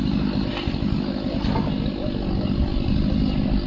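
An engine running steadily with an even low rumble, with two light knocks in the first two seconds.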